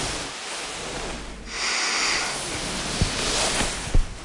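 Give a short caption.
Slow, heavy breathing of a person asleep.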